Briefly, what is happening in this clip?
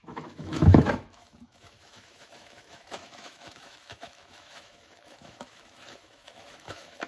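Plastic wrapping crinkling and rustling as a cellophane-wrapped package of tinsel is handled.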